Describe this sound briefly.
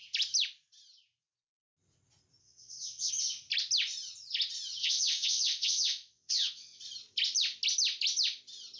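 Bar-winged prinia (ciblek) singing.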